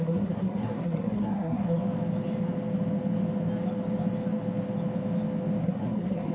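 Boeing Jetfoil's twin Allison gas turbines and waterjet propulsion running under way, heard inside the passenger cabin: a loud, steady drone with a constant mid-pitched whine.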